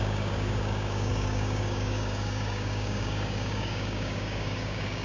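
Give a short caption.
Massey Ferguson 9500 tractor's diesel engine running steadily under load as it pulls a 20-disc harrow through field stubble, with a strong, even low hum.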